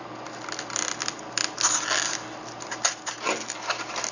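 Crinkling and rustling of the paper lining and takeout box as they are handled, in irregular crackly bursts.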